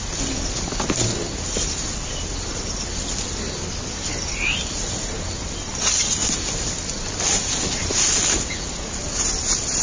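Steady high-pitched insect chorus, with a few brief rustles and scrapes of someone pulling cassava roots from the soil in the second half.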